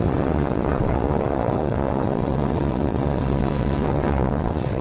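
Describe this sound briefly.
Wind buffeting the microphone of a phone carried on a moving open vehicle, with the vehicle and road noise running underneath.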